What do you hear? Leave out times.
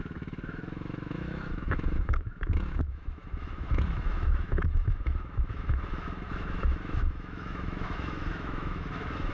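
Dirt bike engine running at low revs while the bike crawls over rock ledges, with frequent sharp knocks and clatter as it bumps over the rock.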